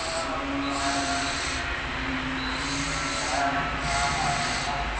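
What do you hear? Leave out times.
Noodles being slurped and chewed from a spoon.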